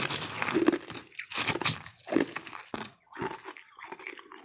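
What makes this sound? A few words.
ice chewing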